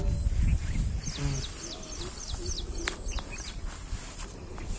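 A bird chirping: runs of short, high notes, each falling in pitch, at several a second.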